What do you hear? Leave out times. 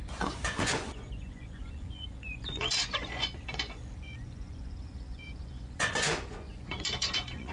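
Scattered clicks and knocks of a small model windmill house being handled and fitted onto a toy tractor's trailer, in several short groups over a steady low hum.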